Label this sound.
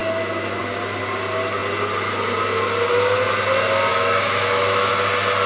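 spindle motor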